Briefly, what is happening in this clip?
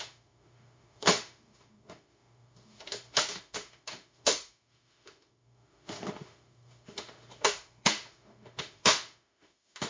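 Rummaging through a hard-shell guitar case's accessory compartment: an irregular run of sharp clicks and knocks from small hard objects being moved about, with a couple of short pauses.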